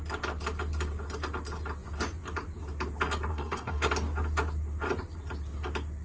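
Small irregular metal clicks and rattles from a punching bag's hanging shackle and chain being fitted by hand onto a door-mounted bracket, over a steady low hum.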